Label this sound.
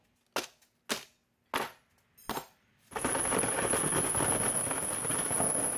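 chain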